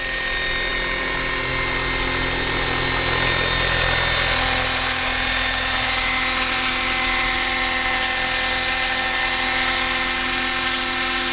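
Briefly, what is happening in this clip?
Electric 1:7-scale Bell 230 RC helicopter on the ground with its rotor turning, the motor giving a steady whine.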